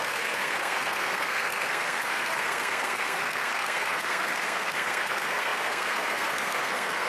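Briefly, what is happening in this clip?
Audience applauding: dense, steady clapping that keeps an even level throughout.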